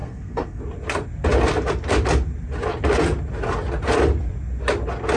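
Plastic body shell of an ARRMA Mojave 4S RC truck being handled and pulled off its chassis: a string of irregular plastic knocks and rattles.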